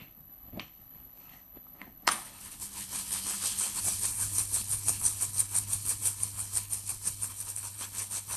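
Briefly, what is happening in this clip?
A few clicks at the control panel.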